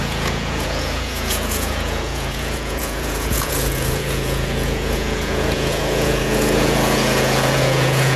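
A steady low mechanical hum that grows louder over the last two seconds, with a single sharp click about three and a half seconds in.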